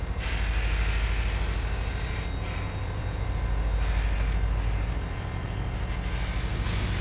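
Canadian Pacific freight train rumbling past, a steady low rumble and hum with a hiss above it that rises and falls a few times.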